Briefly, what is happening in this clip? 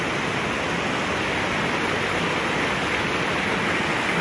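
Water rushing and splashing down the shallow rock cascades of a waterfall, heard up close as a steady, loud rush.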